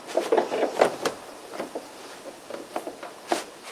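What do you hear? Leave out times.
Hands pressing the plastic, felt-covered intake duct panel into place under the hood: a series of knocks and clicks of plastic against the hood frame.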